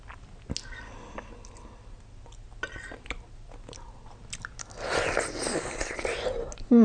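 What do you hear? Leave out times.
Close-up mouth sounds of eating a balut (boiled fertilized duck egg).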